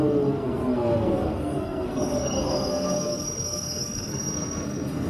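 London Underground 1996 Stock Jubilee line train heard from inside the carriage, its motor whine falling in pitch as it slows. A high wheel squeal joins about two seconds in and lasts about three seconds.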